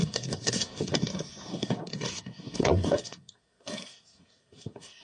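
Handling noise from small gift items being packed into a makeshift package: rustling and clattering, with a loud knock about two and a half seconds in, then only a few faint rustles.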